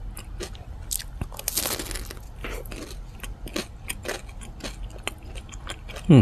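Chewing a bite of a Nestlé Drumstick ice cream cone, with many small crunches from the sugar cone and chocolate coating. Near the end a short hum of the voice falls in pitch.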